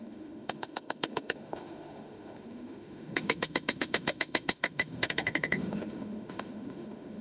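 Steel fence-post pipe being driven into the ground, struck repeatedly on top: three quick runs of sharp ringing metallic taps, the longest in the middle.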